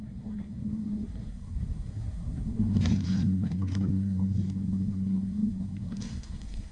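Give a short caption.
Steady low hum of a bass boat's electric trolling motor, with water and wind noise on the boat.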